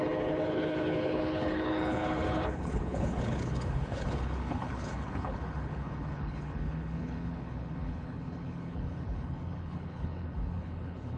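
Air horn of an approaching Amtrak San Joaquins passenger train sounding one long chord for the grade crossing, cutting off about two and a half seconds in. A steady low rumble of the oncoming train follows.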